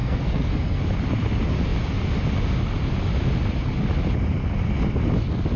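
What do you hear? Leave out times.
Steady wind noise rushing over the microphone, a constant low-heavy roar with a faint steady high tone underneath.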